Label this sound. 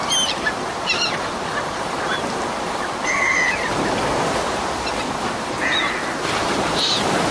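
bird calls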